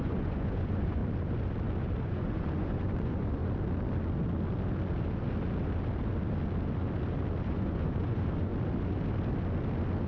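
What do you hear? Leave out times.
Robinson R22 helicopter in flight: a steady, loud drone of the rotor and four-cylinder piston engine, heavy in the low end, with wind buffeting the microphone mounted outside the cabin.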